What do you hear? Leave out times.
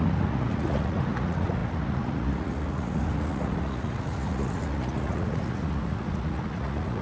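Engines of high-performance powerboats running flat out on open water, a steady low drone that slowly fades.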